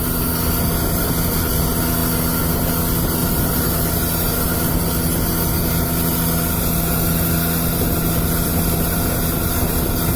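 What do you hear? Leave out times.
Ranger MN-F2000 diesel vacuum street sweeper running at a constant engine speed while sweeping: a steady, unchanging engine and vacuum-system drone at one pitch, with a noisy rush over it.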